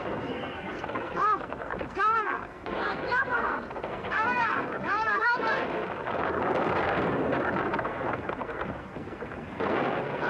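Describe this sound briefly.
Giant-monster cries from a 1960s kaiju film soundtrack: repeated high, screeching calls that bend up and down in pitch.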